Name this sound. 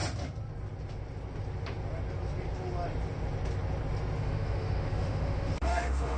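boat engine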